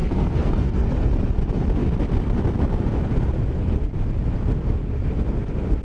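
Wind rushing over the onboard camera's microphone at road speed, with a motorcycle engine running steadily underneath; the bike is a Kawasaki ER-5 parallel twin.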